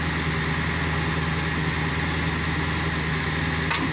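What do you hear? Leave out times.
A 2001 Ford F550 rollback tow truck's engine running at a steady idle.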